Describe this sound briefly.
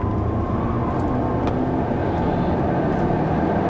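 Mazda 3 MPS's turbocharged 2.3-litre four-cylinder heard from inside the cabin under hard track driving, its revs repeatedly climbing and dropping through gear changes. High-pitched tyre squeal wavers over it through the corners.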